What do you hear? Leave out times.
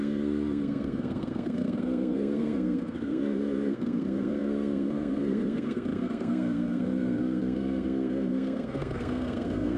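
Dirt bike engine revving up and down as it climbs a rough trail.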